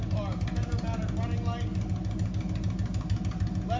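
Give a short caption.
Fuel-injected Twin Cam 88 V-twin engine of a 2000 Harley-Davidson Road King Classic idling steadily.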